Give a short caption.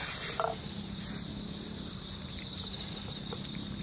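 Steady chorus of crickets and other insects, one continuous high trill, with faint scattered clicks and taps.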